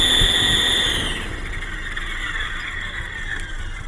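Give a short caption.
GT Model QS8006 RC helicopter's electric motors whining at speed with rotor noise.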